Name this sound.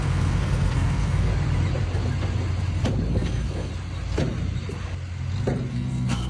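heavy machinery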